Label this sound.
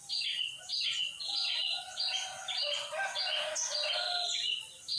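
animal calls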